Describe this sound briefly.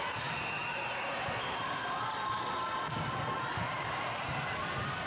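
Crowd chatter and shouting echoing through a large gym.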